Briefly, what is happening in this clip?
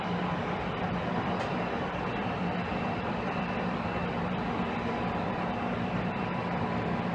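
Interior running sound of a JR Kyushu 813 series electric train's motor car travelling at a steady speed: a constant hum from the motors and gears over wheel-on-rail noise, with no rise or fall in pitch.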